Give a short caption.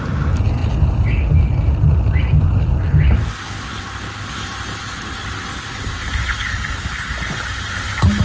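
A wood fire burning with a low rumble and a few crackles. After a cut, short knocks, rustles and noisy bursts of a large cauldron, its foil and lid being handled.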